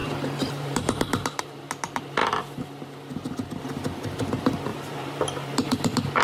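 Hand chisel picking and scraping crumbly rotten wood out of the inside of a hollow wooden jar: clusters of quick clicking taps about a second in and again near six seconds, each followed by a short scrape. A steady low hum runs underneath.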